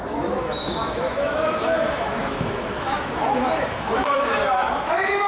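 Voices calling out on an outdoor football pitch, with a short, steady, high referee's whistle blast about half a second in signalling the free kick, and a sharp knock near the end.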